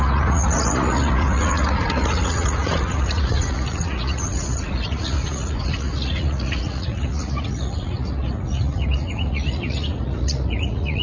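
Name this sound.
bird flock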